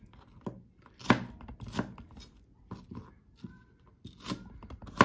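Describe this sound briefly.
Kitchen knife dicing onion on a white plastic cutting board.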